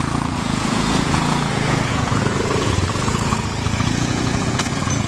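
Small motor scooter engines running as two scooters pull away and ride off, a steady low engine note with fast even pulsing.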